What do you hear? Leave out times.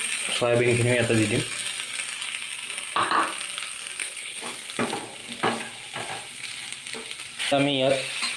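Onions sizzling in oil in a non-stick pan while a spatula stirs and scrapes them in short strokes.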